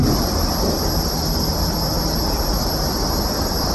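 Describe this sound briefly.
Steady chorus of crickets, a continuous high-pitched trill.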